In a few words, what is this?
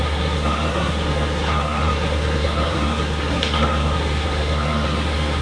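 reversing alarm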